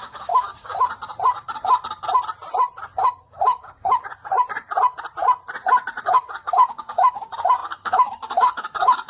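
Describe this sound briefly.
White-breasted waterhen (ruak-ruak) calling nonstop.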